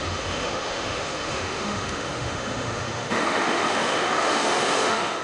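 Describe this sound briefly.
Handheld hair dryer blowing, a steady rush of air.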